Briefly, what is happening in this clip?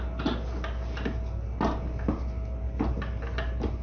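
Irregular small clicks and taps of metal parts being handled and fitted on an AR-15 upper receiver clamped on a vise block rod in a bench vise, about a dozen in all, over a faint steady hum.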